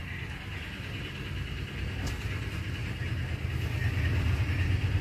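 A low, steady rumble with a faint hiss behind it, growing louder about one and a half seconds in.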